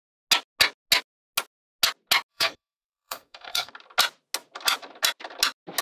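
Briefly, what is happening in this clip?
Small magnetic balls snapping into place one after another on a flat sheet of magnetic balls.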